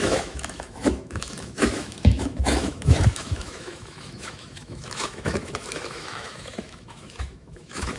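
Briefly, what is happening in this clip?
Glossy slime mixed with clay being squeezed, stretched and folded by hand.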